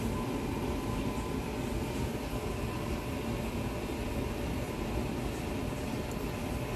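Steady, low rumbling machine-like background noise with a faint hum in it, unbroken until a brief dip near the end.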